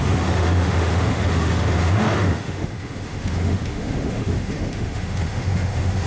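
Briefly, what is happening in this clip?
Dodge 440 Magnum big-block V8 running just after being started.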